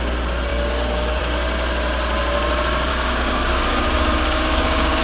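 Singer 301 sewing machine running on its foot control with the clutch engaged, so the whole mechanism turns. The motor's whine rises steadily in pitch as it speeds up over the first few seconds, then holds. This is a test run of the freshly reinstalled motor, and it sounds good.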